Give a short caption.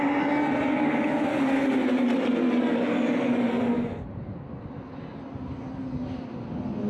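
Touring race car engines at high revs, several cars together. The pitch climbs through each gear and drops on the shifts and lifts, in short clips that change abruptly from one to the next.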